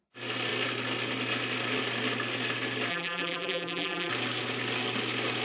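Electric countertop food processor running steadily, a whirr over a constant low motor hum, blending a green mixture that is likely avocado for the batter. It starts just after the beginning and cuts off abruptly near the end.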